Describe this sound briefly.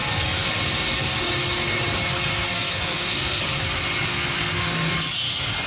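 Handheld electric angle grinder running against metal.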